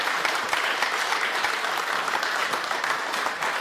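Audience applauding: many hands clapping steadily at the close of a speech.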